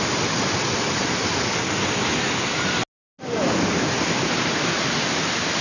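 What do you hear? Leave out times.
Waterfall pouring close by: a loud, steady rush of falling water.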